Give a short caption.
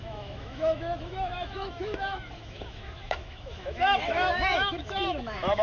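Players and spectators shouting and cheering with no clear words.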